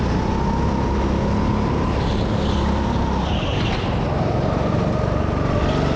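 Rental go-kart engine running at speed, recorded on board the kart, its pitch rising and falling a little through the corners.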